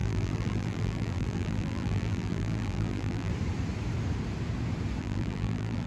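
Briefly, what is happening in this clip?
Steady rush of a waterfall and river rapids, an even roar that slowly grows quieter.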